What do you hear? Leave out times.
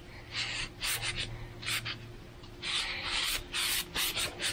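A cloth towel rubbed along a wooden hammer handle, wiping off excess tung oil finish: a run of faint, irregular brushing strokes.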